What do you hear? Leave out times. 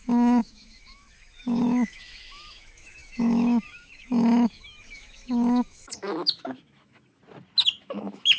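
Animal calls in three parts.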